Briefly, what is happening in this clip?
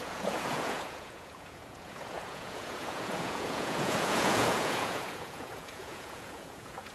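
Ocean surf washing in and drawing back in slow swells, with a few louder waves standing out.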